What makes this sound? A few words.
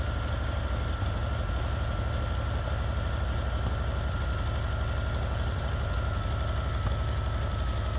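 tractor engine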